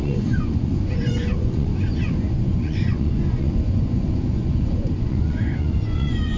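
Steady low cabin rumble of an Airbus A380 moving slowly on the ground, its engines running at low thrust. Brief high-pitched voice-like calls come through now and then.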